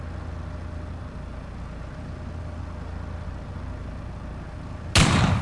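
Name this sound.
rumble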